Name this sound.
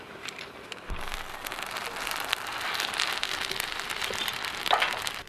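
match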